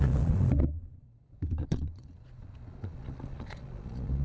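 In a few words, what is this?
vehicle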